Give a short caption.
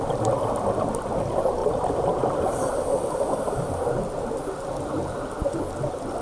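Underwater scuba breathing through a regulator: a steady bubbling rush of exhaled air.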